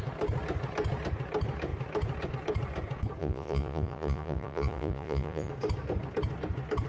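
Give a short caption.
Engine idling steadily with an even, rapid chugging beat.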